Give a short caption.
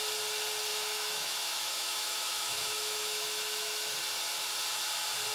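A DIY CNC router's spindle running steadily while its V-bit carves shallow passes into MDF, a continuous high whine and hiss.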